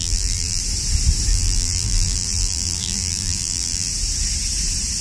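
Cicadas calling in a steady, unbroken high-pitched chorus, with a low rumble underneath.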